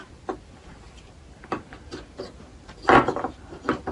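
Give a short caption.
Wooden jigsaw puzzle pieces, scroll-sawn from half-inch pine, clicking and knocking against each other and the wooden tabletop as they are fitted together: scattered light taps.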